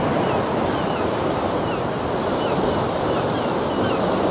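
Sea surf washing steadily onto the shore on an incoming tide: a constant, even rush of breaking waves.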